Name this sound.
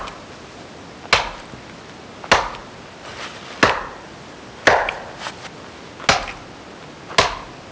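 axe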